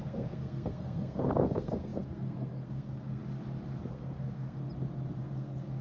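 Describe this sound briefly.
Speedboat engine running steadily at speed as the boat passes, a constant droning hum.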